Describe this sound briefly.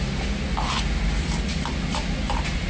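Scattered light clicks and taps from seasoning jars and utensils being handled over a bowl of marinating pork, over a steady low hum.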